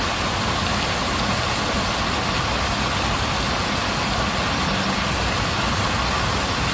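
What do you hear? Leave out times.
Pond paddlewheel aerator running steadily: the continuous churn and splash of water thrown up by its paddles, with the drone of its motor underneath.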